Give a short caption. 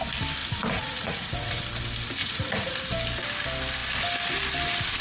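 Sliced onions frying and sizzling in a non-stick frying pan, stirred with a wooden spoon that knocks sharply against the pan now and then.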